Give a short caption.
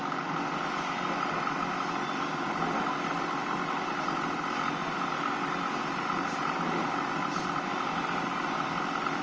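Steady machine drone with a constant hum, unchanging throughout.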